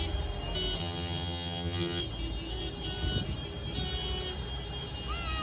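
Diesel engines of large farm tractors running as they drive slowly past close by: a deep, steady rumble. A brief high-pitched squeal comes over it about five seconds in.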